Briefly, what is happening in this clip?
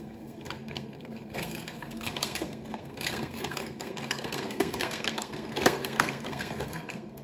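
A foil pouch and plastic wrapping crinkling and rustling as they are handled, torn open and unwrapped, in two spells of dense crackling with a lull between them.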